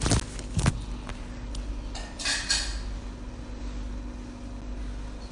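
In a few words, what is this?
knocks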